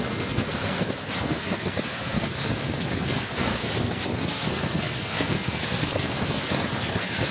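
FABO ME 1645 mobile screening plant running, a steady mechanical rumble mixed with the rattling rush of sand and gravel pouring off its discharge conveyor onto the pile.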